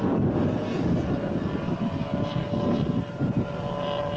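A car engine running at steady high revs as the car is driven across rough scrubland, with a level whine and a low rumble of wind on the microphone.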